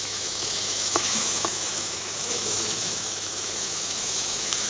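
Small tomatoes and pancetta sizzling steadily in a frying pan as they are stirred with a spatula, with two faint clicks of the spatula against the pan about a second in.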